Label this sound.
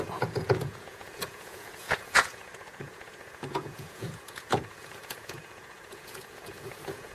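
car window trim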